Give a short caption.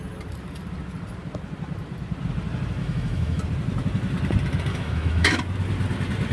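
Road traffic going by, a steady low rumble of engines.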